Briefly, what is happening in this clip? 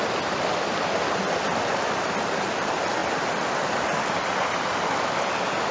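A waterfall's falling water makes a steady, even rush.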